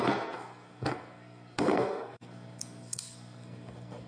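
Folding knife blade slicing through the tape on a small cardboard box: three sharp scraping cuts in under two seconds, each trailing off, followed by a few light clicks.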